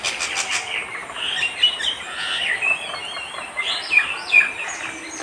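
Small birds chirping faintly here and there, with a few light clicks about half a second to half a second in.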